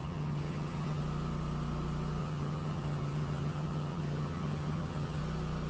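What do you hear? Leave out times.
Stand-on commercial mower's engine running steadily as the mower is driven across the lawn, a loud, even hum with no change in pitch.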